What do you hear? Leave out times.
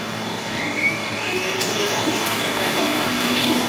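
Electric ROV thruster running in a water tank.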